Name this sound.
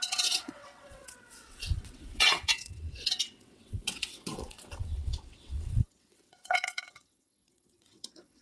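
cooking pot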